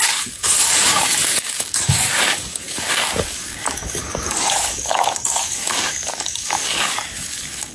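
Chatpate (puffed-rice snack) being mixed by hand in a bowl: dry crunchy rustling with scattered small clicks.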